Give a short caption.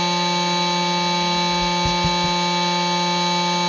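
Hot air rework gun blowing steadily as it reflows solder on a USB-C connector, a constant motor hum and whine with several fixed tones.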